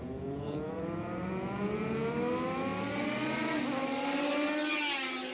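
Superbike engines accelerating up a race circuit's main straight, their pitch rising steadily as the pack approaches. About four and a half seconds in, one bike passes close with a falling pitch and a rush of air.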